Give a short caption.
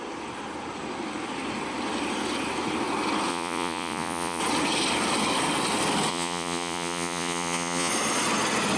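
Full-size loco-hauled passenger train passing at speed.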